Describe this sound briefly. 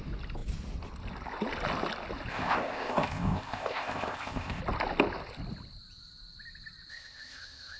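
Water lapping and splashing around a kayak, with wind rumbling on the microphone, in several abruptly cut segments.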